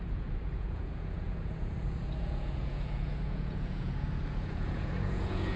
Yuandong Rd., Neili - In front of the railroad crossing
Traffic Sound, Traveling by train, Binaural recording, Zoom H6+ Soundman OKM II
Zhongli City, Taoyuan County, Taiwan